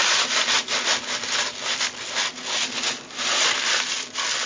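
Paper packing material rustling and crinkling in irregular strokes as hands rummage through a cardboard box.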